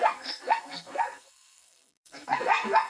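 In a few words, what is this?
deer, zebra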